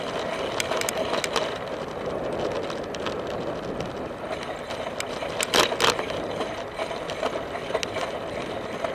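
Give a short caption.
Bicycle riding on a paved path, heard from a camera mounted on the bike: steady tyre and wind noise, with frequent rattling and clicking from the bike over the bumps.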